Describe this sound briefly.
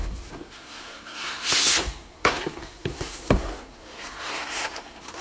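Softcover photobook handled by hand: its plastic PVC jacket comes off and the paper pages are turned, rustling and sliding.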